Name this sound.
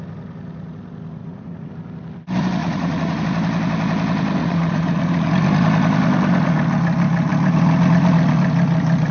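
model aircraft engine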